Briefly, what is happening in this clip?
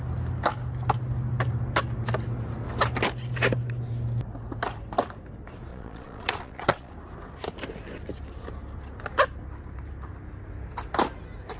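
Skateboard rolling on smooth concrete.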